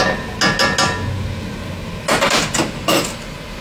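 Quick clicks and clinks of a metal measuring spoon against an enamelled cast-iron pot as harissa paste is spooned in, coming in short runs about half a second in and again past the two-second mark.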